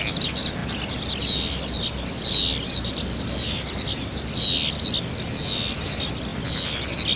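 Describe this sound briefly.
A dense, unbroken chorus of short, high chirping calls, with lower calls coming and going, from the birds and frogs of a flooded rice paddy.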